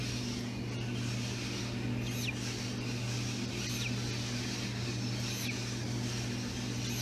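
A parrot chick peeping from inside its pipped egg during hatching: four short, high peeps, each falling in pitch, about a second and a half apart, over a steady low hum.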